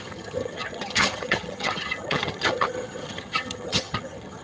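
Steel digging bar being driven down into a post hole by hand, striking the soil and stones with sharp, irregular knocks, about eight in all.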